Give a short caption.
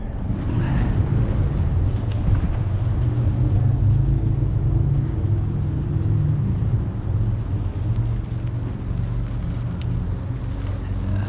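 Wind buffeting the microphone and mountain-bike tyres rolling over a dirt trail: a loud, steady low rumble.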